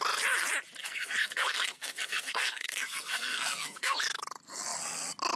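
Small long-haired dog vocalizing in a string of short rough bursts, one after another.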